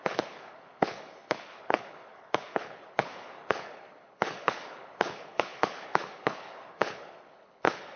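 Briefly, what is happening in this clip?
Jorge Eden crossette battery firing.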